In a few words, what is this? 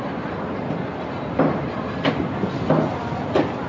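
knocking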